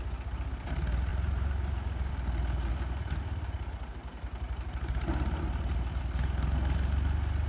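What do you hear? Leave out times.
Farm tractor's diesel engine running steadily at low revs with a deep, even hum.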